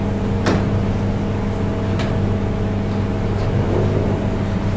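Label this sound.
kitchen clatter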